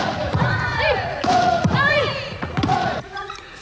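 Volleyball drill in a gym hall with wooden floors: about five sharp hits as the ball is struck and slaps onto arms and the floor, mixed with players' short shouted calls. It quietens about three seconds in.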